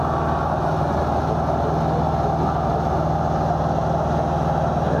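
Old truck-mounted cable crane's diesel engine running steadily at an even speed.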